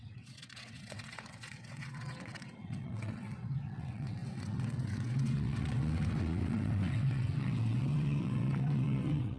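A motor vehicle engine running nearby, growing louder over several seconds and dropping away sharply near the end, with indistinct voices.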